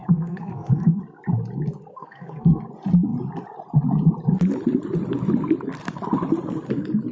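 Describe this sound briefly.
Underwater ambience of irregular low gurgling and bubbling, with a few louder watery swells along the way.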